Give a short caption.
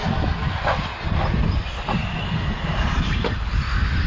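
Electric 1/10-scale RC buggies running on a dirt track under a steady low rumble, with a few light clicks.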